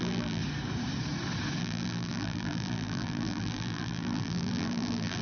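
A large pack of off-road motorcycles idling together on a start line: a loud, dense engine drone, with single bikes briefly rising and falling in revs as riders blip their throttles.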